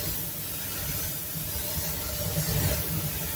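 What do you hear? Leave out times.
Compressed air hissing from a DeVilbiss spray gun as it lays clear coat onto a car body, over the steady hum of the spray booth's ventilation.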